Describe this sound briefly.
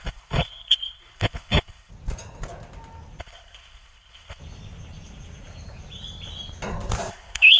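Common iora (cipoh) calling: faint high notes early.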